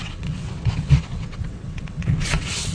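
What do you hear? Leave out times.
A sheet of origami paper sliding and rubbing under fingers on a tabletop as a corner is folded in, with a few soft clicks of the paper.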